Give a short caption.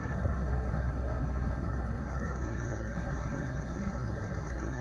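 Steady low rumble of heavy diesel engines: a Komatsu PW140 wheeled excavator working while it loads soil into a Tatra 815 truck.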